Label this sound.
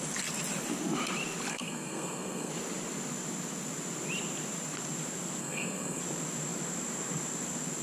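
insects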